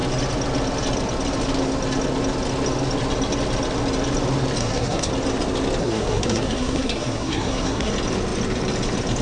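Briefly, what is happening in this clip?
Fortschritt E 514 combine harvester running steadily under load while harvesting grain: the diesel engine and the threshing machinery, heard from inside the cab.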